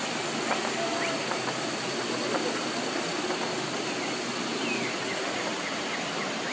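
Steady outdoor background hiss with a few faint, short bird chirps and light clicks.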